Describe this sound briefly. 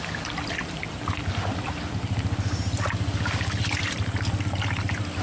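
Hands groping and splashing in shallow muddy water, with irregular wet slaps, drips and squelches of mud.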